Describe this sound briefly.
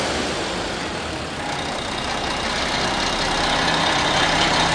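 2000 Mack DM690 concrete mixer truck's diesel engine running.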